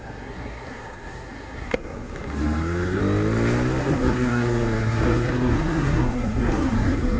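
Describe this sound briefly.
Motorcycle pulling away with wind rushing over the microphone.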